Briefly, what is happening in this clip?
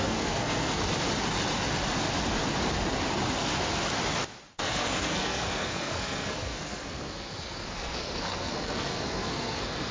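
Sea waves breaking and washing over a rocky shore, a steady roar of surf.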